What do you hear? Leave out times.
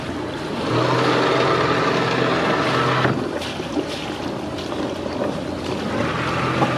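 River motor cruiser engines running as boats pass, over wind noise on the microphone and water washing.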